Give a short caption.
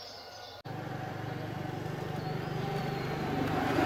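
Birds chirping against a steady background hum.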